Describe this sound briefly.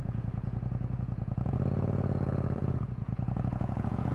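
Yamaha XSR700's parallel-twin engine through an Akrapovic carbon full exhaust with the dB killer fitted, ridden at low revs in slow traffic with several brief changes in the note.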